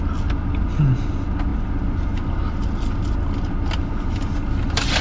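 Steady low hum of a car idling, heard from inside the cabin. About a second in, a man makes a short falling 'mm' while eating, and near the end a rush of hissing noise sets in.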